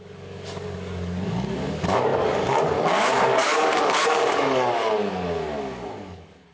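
Car engine revving, its pitch sweeping up and down, swelling in from silence and fading away. Several sharp cracks come in the loudest part, about two to four seconds in.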